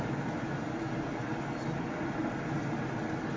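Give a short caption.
Camp Chef pellet smoker running with a steady low hum and whir from its fan.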